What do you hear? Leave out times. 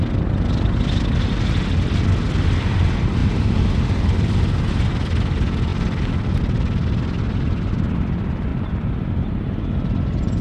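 Single-engine Mooney M20 propeller plane running steadily as it rolls along the runway, the engine and propeller giving a continuous low drone.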